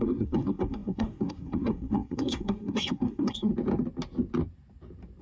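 Screws of a kayak paddle holder being tightened down through the kayak's plastic deck, heard from inside the hull: a quick, irregular run of clicks and creaks that stops about four and a half seconds in.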